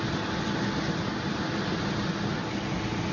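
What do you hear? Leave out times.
A large engine running steadily: a constant low hum with a rush of noise over it, unchanging throughout.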